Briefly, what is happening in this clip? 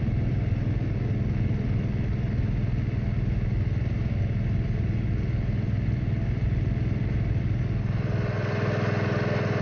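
Boeing 767-300 freighter's twin turbofan jet engines running steadily at low power: a constant drone with steady whining tones.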